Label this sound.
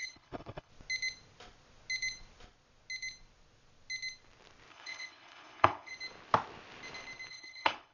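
alarm clock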